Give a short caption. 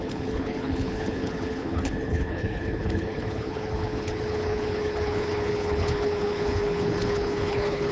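Steady cabin noise inside an Airbus A220-300 airliner on the ground after landing: a constant hum with a steady mid-pitched drone over a low rumble.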